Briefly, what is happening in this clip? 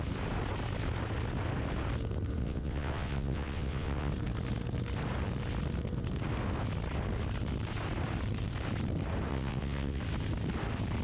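Loud, steady wind buffeting on the microphone of a Royal Enfield Continental GT 650 being ridden at high speed, with the bike's 650 cc parallel-twin engine running underneath.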